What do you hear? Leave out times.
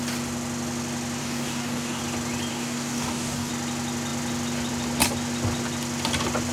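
Heil DuraPack 5000 rear-loader garbage truck running steadily with a held hydraulic hum as its cart tipper lifts and tips a wheeled trash cart into the hopper.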